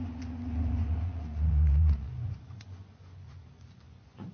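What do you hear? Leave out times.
Scissors snipping through cotton macramé cord, a few faint scattered clicks.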